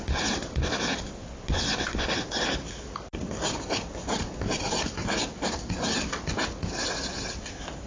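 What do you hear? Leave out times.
Graphite pencil scratching on sketchbook paper as lines are drawn, some of them along a clear plastic ruler. It comes in runs of quick strokes with short pauses between.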